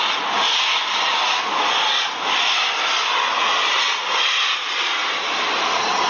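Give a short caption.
Steam locomotive working hard as it approaches and passes close by.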